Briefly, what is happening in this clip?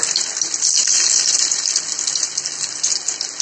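Marinated chicken pieces deep-frying in hot oil in a steel kadai: a steady high sizzle of bubbling oil.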